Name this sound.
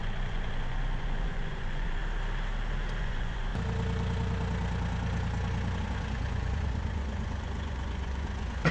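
motor hum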